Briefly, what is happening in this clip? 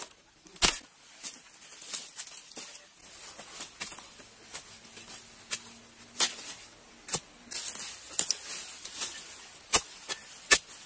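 A small hoe chopping into soil and leaf litter.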